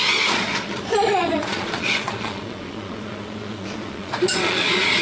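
A toddler giggling and young children squealing, with a sharp knock near the end.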